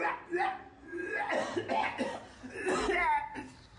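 A man coughing loudly in several bouts, with voiced, straining sounds from the throat between them.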